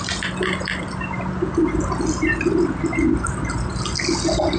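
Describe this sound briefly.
Small waves lapping and splashing against a rocky shore.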